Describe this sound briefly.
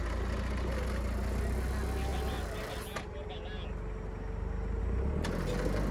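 Off-road 4x4 engines running and revving under load during a night winch recovery, with an electric winch pulling a vehicle up a steep muddy bank.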